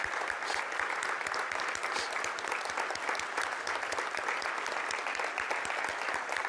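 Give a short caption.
A congregation applauding: many hands clapping steadily.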